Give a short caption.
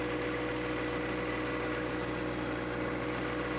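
John Deere subcompact tractor's three-cylinder diesel engine running steadily as it pulls a box blade through wet soil, with a steady whine over the engine note.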